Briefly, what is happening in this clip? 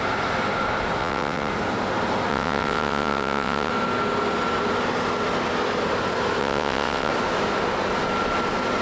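Claas Trion 720 combine harvester running while cutting barley: a steady mechanical drone from its Cummins engine and threshing gear.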